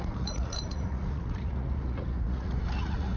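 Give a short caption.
Fishing rod and reel worked against a hooked striped bass: scattered small clicks and clinks over a steady low rumble.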